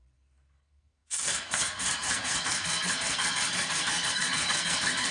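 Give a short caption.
Homemade compressed-air engine running on a single cylinder, its air exhaust chuffing in rapid, even pulses.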